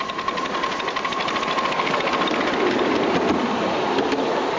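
Miniature live-steam locomotive pulling away, its exhaust beating in rapid, even chuffs over a hiss of steam.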